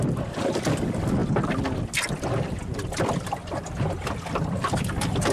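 Wind buffeting the microphone on an open fishing boat: a loud, uneven low rumble, with scattered short knocks, the sharpest about one and a half seconds in.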